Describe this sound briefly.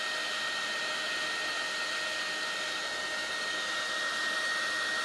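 Electric paint-stripping heat gun switched on and running steadily, its fan blowing a loud, noisy rush of hot air onto a solder-heaped circuit board to melt the solder.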